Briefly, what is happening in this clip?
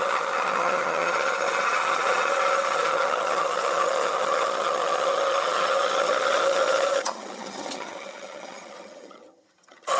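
Wood lathe spinning a wooden workpiece while a handheld gouge cuts into it: a steady whirr with a scraping hiss of shavings being cut.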